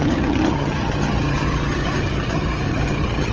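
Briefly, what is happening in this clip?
Dirt bike engine running hard, its revs rising and falling again and again as the throttle is opened and closed.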